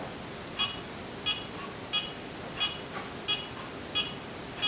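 Tria Beauty at-home hair removal laser beeping as it is held against the skin at treatment level 2: seven short high beeps, evenly spaced about two-thirds of a second apart, starting about a second in. The beeping runs while the treatment is under way and ends when it is finished.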